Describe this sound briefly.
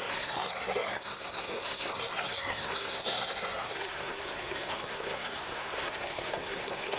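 Steady rush of running water from a stream or small waterfall.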